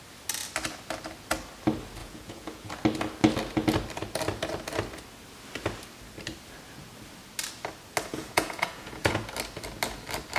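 Irregular light clicks and taps from hands handling a laptop's opened display assembly and its small loose screws.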